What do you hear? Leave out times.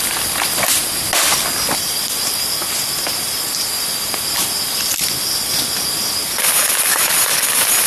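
Wood campfire crackling.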